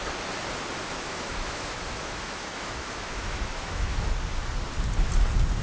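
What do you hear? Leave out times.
Wind rushing over a handheld phone microphone outdoors.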